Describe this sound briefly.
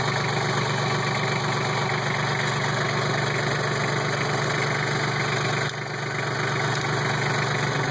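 Kubota B1700 HSD compact tractor's three-cylinder diesel engine running steadily under snow-plowing work.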